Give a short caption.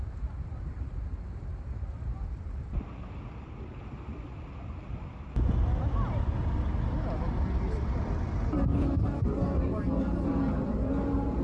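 A series of short outdoor clips of a harbour.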